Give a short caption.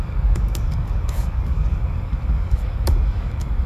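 Computer keyboard keys tapped in short, irregular runs of a few keystrokes, over a steady low background hum.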